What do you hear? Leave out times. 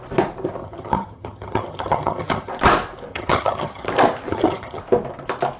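Action-figure packaging being handled and pulled apart to free a figure: a run of irregular crackles and clicks.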